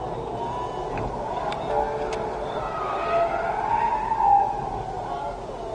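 Dashcam recording of a car driving at speed on an expressway, with steady road and engine noise. About halfway through, a whine rises and then falls, and a few sharp clicks come just before it.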